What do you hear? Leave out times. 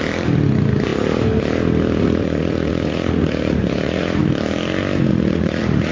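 Quad (ATV) engine running, its pitch rising and falling with the throttle, with frequent knocks and rattles from the machine.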